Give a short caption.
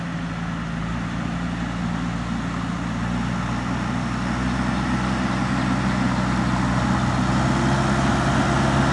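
JCB 3DX backhoe loader's four-cylinder diesel engine running under load as the machine pushes soil with its front bucket.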